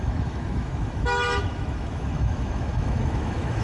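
A car horn toots once, briefly, about a second in, over steady low road-traffic noise.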